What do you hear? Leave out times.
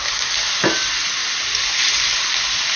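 Smoking-hot oil poured over Sichuan peppercorn powder, white pepper, flour and diced spring onion, sizzling as it hits the spices.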